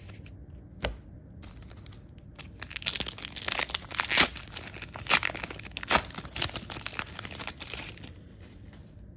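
A 1994 Upper Deck All-Time Heroes of Baseball trading-card pack wrapper being torn open and crinkled by hand. It goes on for about five seconds, with several sharp rips, then settles.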